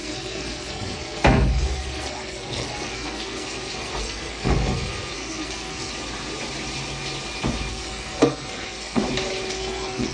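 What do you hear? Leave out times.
Ganesh CB-32M Swiss-style CNC lathe running a cutting cycle: cutting oil splashing steadily over the spindle and tools with a steady machine hum, broken by several sharp knocks from the machine.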